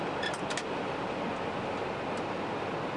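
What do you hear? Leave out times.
Steady rushing noise in a Boeing 767 flight deck in flight.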